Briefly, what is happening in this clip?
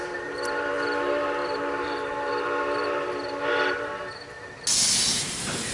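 Chime steam whistle of a ride-on scale steam locomotive blowing, a chord of several notes.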